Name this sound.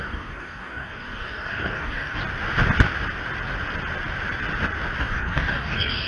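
wind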